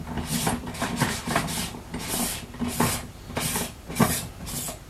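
Metal cap of a 1950s Mirro cookie press being screwed onto its barrel by hand: faint repeated scraping of metal on metal, a short stroke about every half second.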